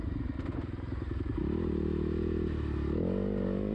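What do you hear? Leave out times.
Motocross bike engine being ridden hard, revving up and easing off over and over, its pitch climbing and falling with the throttle and gear changes.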